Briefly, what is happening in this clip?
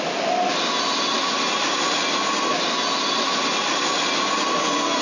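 Steady factory-floor machinery noise from the car-body production line: a continuous whirring hiss with faint steady whines.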